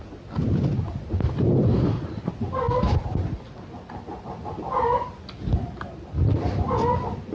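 Eating by hand: fingers pressing and gathering rice on a banana leaf, with chewing and small clicks, and three short pitched calls about two seconds apart.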